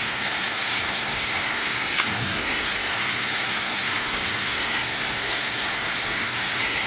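Steady rushing of a small waterfall pouring into a rock pool, with a single brief thump about two seconds in.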